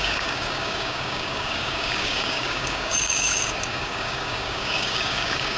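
Small waves lapping against a kayak's hull, with light wind, steady and low. A brief faint high whine a little past halfway.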